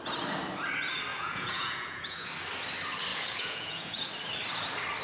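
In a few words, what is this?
budgie chick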